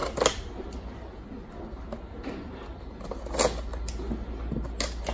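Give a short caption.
Toy doll packaging being handled and opened.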